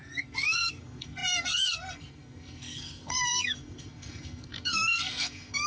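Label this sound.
parrot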